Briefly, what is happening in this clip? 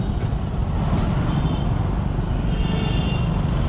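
Busy road traffic passing close by: a steady rumble of auto-rickshaw, motorbike and car engines.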